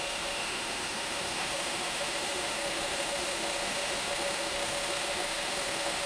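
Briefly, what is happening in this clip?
2010 Mazda CX-7's 2.5-litre four-cylinder engine idling steadily.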